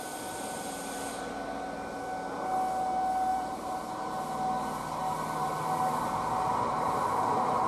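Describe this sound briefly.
Electric subway train pulling out of a platform with screen doors.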